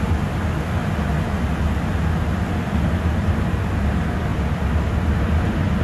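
Steady low rumble and water spray of a tunnel car wash's machinery, heard from inside the car's cabin.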